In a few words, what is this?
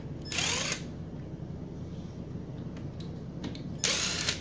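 impact driver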